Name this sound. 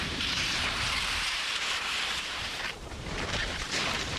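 skis in snow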